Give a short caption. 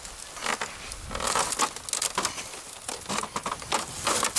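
Plastic housings of flat-screen TVs knocking and clacking as the stacked sets are handled and pulled against a crossbow bolt stuck through them: a string of irregular knocks.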